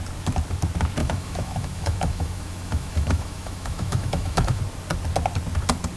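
Computer keyboard typing: a run of irregular key clicks over a faint steady low hum.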